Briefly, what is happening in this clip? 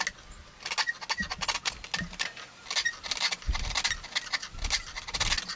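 Wide chisel pushed by hand, paring hardwood in a cut notch: a quick run of short scraping cuts.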